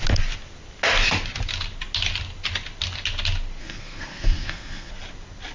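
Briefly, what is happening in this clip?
Computer keyboard being typed on: irregular keystrokes in short bursts.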